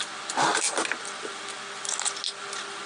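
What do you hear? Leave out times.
Kitchen sounds of making instant coffee: many sharp clinks of a spoon, jar lids and a ceramic mug, with a few short rushes of water. A faint steady hum runs underneath.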